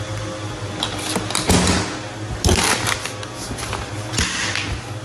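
Black hard-shell plastic equipment case being shut: the lid comes down and its latches snap closed, giving three sharp knocks about two, three and nearly four and a half seconds in, the first the loudest, with a few lighter clicks between.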